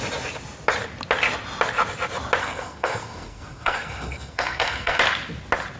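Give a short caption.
Chalk writing on a blackboard: a run of sharp, irregular taps and short scrapes as each stroke hits the board, some coming in quick pairs.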